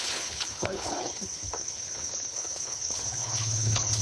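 A steady, high insect chirring, like crickets, runs throughout, with scattered short rustles and clicks. A low, steady hum comes in near the end.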